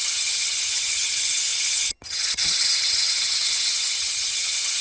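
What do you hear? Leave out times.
Two short vulture calls.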